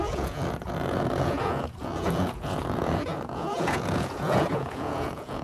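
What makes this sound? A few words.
wind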